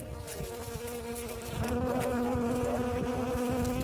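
A bee buzzing in close-up at the flower, a steady drone that rises slightly in pitch and gets louder about halfway through.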